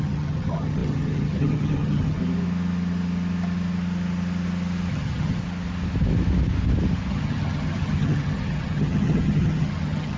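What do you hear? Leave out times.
Steady low drone of a running machine.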